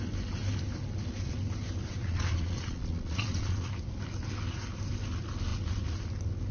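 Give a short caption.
Eating by hand: a thin plastic food glove and the paper wrapping crinkle and rustle in irregular short bursts as rice is gathered, with soft chewing, over a steady low hum.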